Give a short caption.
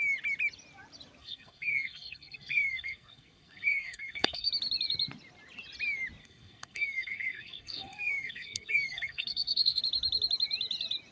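Small birds singing.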